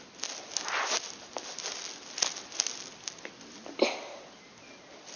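Handling noise from the camera being held close over a wooden surface: faint rustling and scattered light clicks and taps, with a short scrape about three and a half seconds in.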